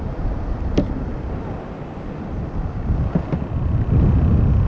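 Wind buffeting the microphone with a steady low rumble. A sharp click comes about a second in, then a few lighter clicks a couple of seconds later as pliers and the bait bucket are handled.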